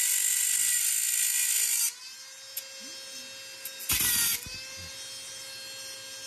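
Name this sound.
cutoff wheel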